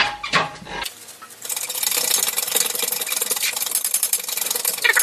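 Fast metallic ratcheting clicks and rasping from hand work on wheel studs at a 10-ton hydraulic shop press, after a few separate knocks at the start. About three and a half seconds in comes a short run of very even, rapid ticks.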